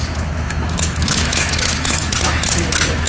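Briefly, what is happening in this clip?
Tent strap ratchet being cranked to tension a pole tent's corner pull.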